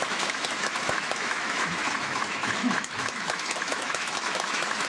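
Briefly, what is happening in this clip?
Theatre audience applauding steadily, many hands clapping at once, with a few voices calling out over it.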